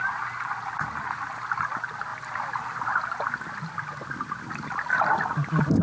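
Swimming-pool water heard through a submerged camera: a muffled, crackly underwater hiss with bubbling and one sharp click about a second in. Near the end a loud splash and slosh as the camera breaks the surface.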